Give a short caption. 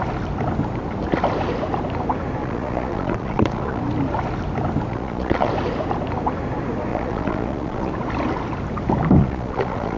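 Kayak paddle strokes dipping and splashing in lake water over a steady faint wash of outdoor noise, with a few louder thuds.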